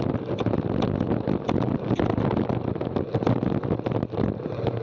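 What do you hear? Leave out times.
Mountain bike descending a rough dirt track at speed: wind buffets the camera microphone over the crunch of tyres on loose gravel, with constant rattling knocks as the bike jolts over bumps.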